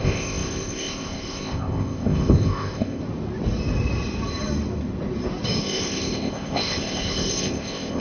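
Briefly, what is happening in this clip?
Sagano sightseeing trolley train running on the rails.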